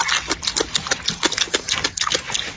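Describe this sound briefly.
A person eating rice noodles: rapid wet chewing and lip-smacking clicks.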